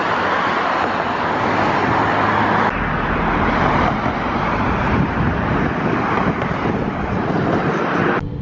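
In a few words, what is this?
bus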